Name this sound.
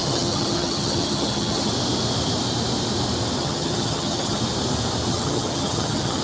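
insects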